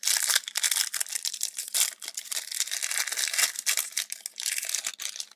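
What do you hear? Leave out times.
Wrappers of three Donruss basketball trading card packs being torn open together and crinkled.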